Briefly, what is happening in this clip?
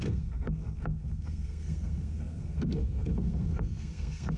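Fishing kayak on the water: a steady low rumble with irregular light knocks and clicks of water and gear against the hull.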